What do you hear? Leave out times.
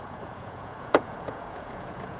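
Sharp clicks and knocks as a headlight dust cover is pressed and twisted onto the back of a 2019 Ford Ranger headlight housing.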